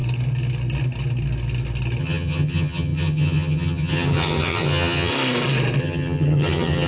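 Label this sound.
car engine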